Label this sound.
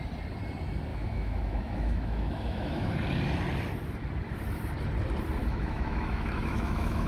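bus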